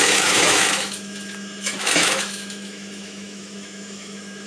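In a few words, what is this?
sewing machine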